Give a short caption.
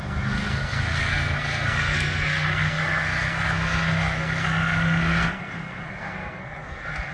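Race car engine running hard at a steady high rev on the track, with tyres squealing.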